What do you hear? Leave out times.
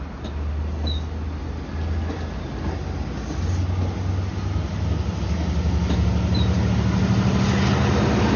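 Long Island Rail Road train of bilevel coaches passing close by.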